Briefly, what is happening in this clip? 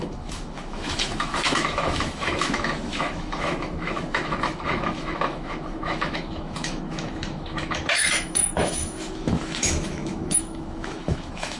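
Hand tools clinking and clicking on a motorcycle's exhaust hanger as the bolt is worked loose with a 6 mm Allen key.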